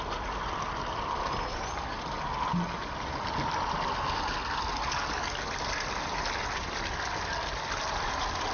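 Steady trickle and splash of water from a small garden-pond waterfall, with a single short knock about two and a half seconds in.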